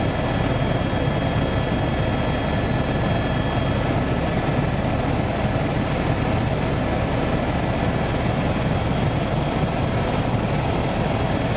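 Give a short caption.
Helicopter engine and rotor noise heard from inside the cabin, a steady drone throughout.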